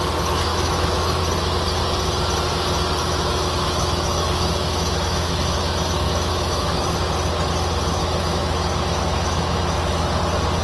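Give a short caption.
Kubota rice combine harvester's diesel engine running as the tracked machine crawls down a steep bank.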